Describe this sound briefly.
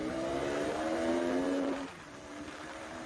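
KTM Duke 200's single-cylinder engine accelerating.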